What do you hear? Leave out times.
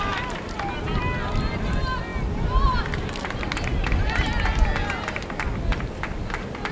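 Shouts and calls from soccer players and coaches across the field, with scattered sharp knocks and a steady low rumble underneath.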